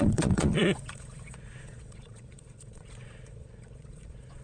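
Small engine running with a steady low hum. In the first second there is a loud, brief burst of noise.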